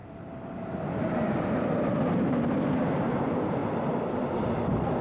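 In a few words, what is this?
train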